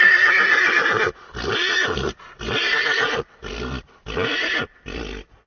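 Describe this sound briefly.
Pony whinnying.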